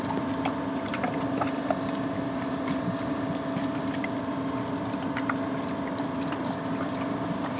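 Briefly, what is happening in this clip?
A dog's metal chain clinking and jangling in irregular clusters as the pit bull moves, with some lapping of liquid from a metal pot, over a faint steady hum.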